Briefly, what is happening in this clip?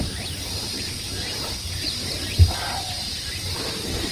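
Summer insects: a steady high drone.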